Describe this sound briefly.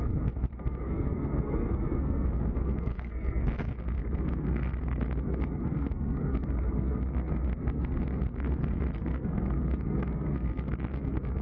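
Heavy wind buffeting on the microphone of a camera carried on a road bicycle at speed, with steady rumbling tyre and road noise under it.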